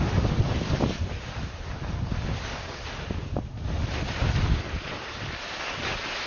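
Wind buffeting the microphone while skis scrape and hiss through chopped snow on each turn, with a short sharp click about three seconds in.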